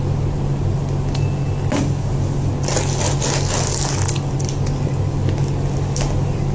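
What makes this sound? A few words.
piping bag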